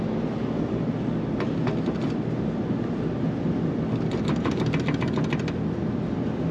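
Rooftop air-conditioning unit running with a steady mechanical hum. A quick run of clicks comes about halfway through.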